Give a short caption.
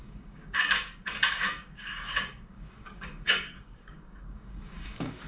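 Steel coil springs and brass washers being slid onto a curved steel bar and handled against a steel plate: irregular metallic clinks and rattles throughout, over a low steady hum.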